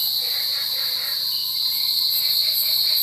綠屋民宿, 桃米里Puli Township - Early morning
Early morning, Cicada sounds, Frogs chirping, Bird call
Zoom H2n MS+XY